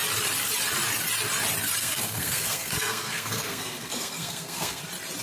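Plastic float rubbing stone-grain silicate-silicone decorative plaster on a wall: gritty scraping strokes that grow fainter.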